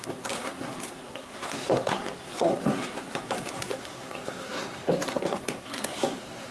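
Clear plastic binder sheets handled on a wooden table: light rustling broken by a few sharp clicks and taps, the loudest about two seconds in.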